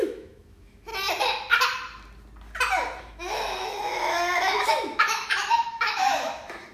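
A baby laughing hard in repeated bursts of belly laughter, set off by his older sister's sneezes; the longest run of laughing comes in the middle.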